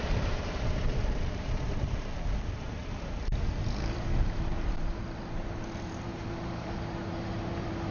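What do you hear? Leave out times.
A 1958 Farmall 340 tractor's engine running steadily as the tractor drives past at parade pace.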